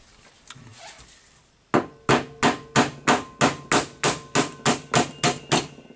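About a dozen hammer taps, evenly paced at roughly three a second, starting about one and a half seconds in, each with a short metallic ring. They strike the Hilti TE1000-AVR demolition hammer's front tool-holder section and drive it off the hammer-mechanism cylinder.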